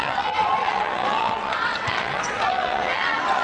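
Basketball game on a hardwood court: rubber-soled sneakers squeaking many times in quick succession as players cut and drive, with the ball dribbled and voices in the arena underneath.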